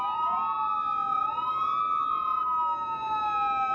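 Several police car sirens sounding at once: overlapping wails that slowly fall and rise in pitch, over one held, unchanging tone.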